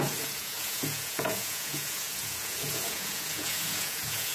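Chopped onion and tomato sizzling in oil in a nonstick pan, stirred with a wooden spatula in repeated strokes. Two sharper knocks of the spatula against the pan come about a quarter second and one and a half seconds in.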